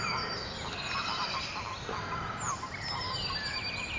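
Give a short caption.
Chorus of frogs calling, many overlapping calls at once, with short high notes repeating over them throughout.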